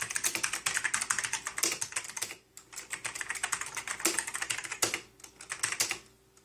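Fast typing on a Rosewill RK-6000 mechanical keyboard: a quick run of key clicks, broken by short pauses about two and a half seconds in and again around five and a half to six and a half seconds in.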